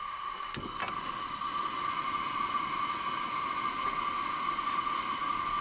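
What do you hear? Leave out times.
Gas burners under a camp-kitchen steel griddle hissing steadily after being lit, with a steady high tone running through the hiss.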